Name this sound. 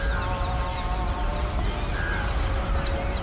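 crow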